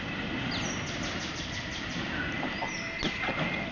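Outdoor ambience: a steady background hiss with faint high chirps in the first half and a faint steady high tone. One sharp click about three seconds in is the loudest sound.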